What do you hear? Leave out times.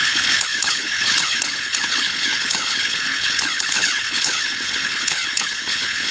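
Battery-powered toy train motor whirring steadily, with frequent small clicks throughout.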